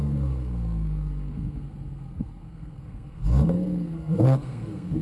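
Audi B8 S4's supercharged 3.0-litre V6 revved in place through an AWE resonated exhaust: one long rev that sinks back over about three seconds, then two quick throttle blips near the end.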